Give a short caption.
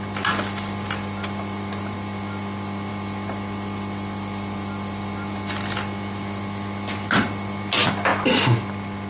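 Scattered light clicks and taps of tools and small objects, a flux jar and tweezers among them, being picked up and set down on a wooden workbench.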